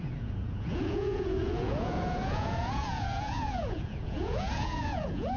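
FPV quadcopter motors whining, the pitch rising and falling quickly with the throttle. It swoops low twice near the end, over a steady rush of wind and prop wash.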